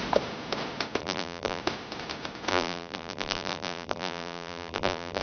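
Footsteps of several armoured soldiers walking out over a stone floor, with irregular clinks and taps of their metal armour, a few sharp ones each second.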